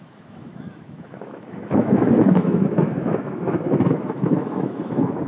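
Strong gusting wind buffeting the microphone, rising sharply about two seconds in, with waves splashing against a seawall.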